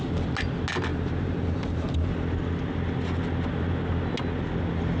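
Bass boat's outboard motor running steadily, a low drone, with a few sharp clicks from gear being handled on the deck.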